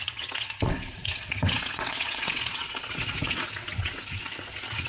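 Chopped green peppers sizzling in hot oil in a non-stick frying pan, with a steady hiss. A spatula stirs them, knocking against the pan a few times in the first couple of seconds.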